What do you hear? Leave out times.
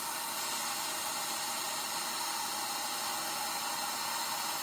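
Handheld gas torch burning with a steady hiss, its flame held on a seized driveshaft joint to heat it and free it.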